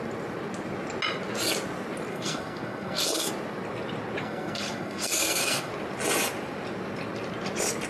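Eating sounds at the table: a sharp click about a second in, then a handful of short rasping, rustling noises, the loudest about three seconds in.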